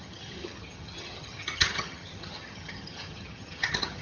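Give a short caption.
Metal cutlery clinking against dishes.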